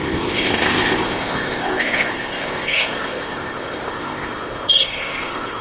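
Street traffic noise from passing vehicles, with a short high-pitched toot like a vehicle horn about four and a half seconds in.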